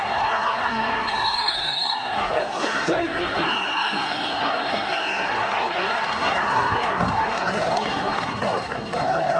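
Overlapping shouts and calls from many men's voices, players and spectators at a football match, carrying on throughout.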